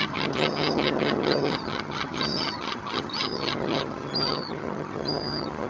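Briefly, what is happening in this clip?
Young gull begging.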